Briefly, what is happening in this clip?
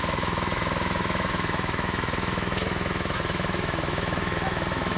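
Small gasoline engine running steadily, driving a grinding mill that grinds sesame seeds fed from its hopper.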